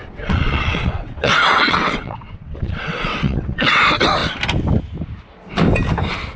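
Scrap metal being handled and tossed out of a trailer onto a scrap pile: clattering bursts and a few sharp knocks, the sharpest about five and a half seconds in.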